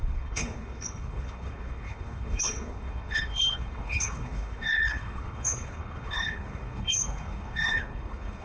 gesehen ist gesehen im faulerbad
ist gesehen ist spaziert ist verlassen ist oder doch nicht im Faulerbad oder Kunst auf der Liegewiese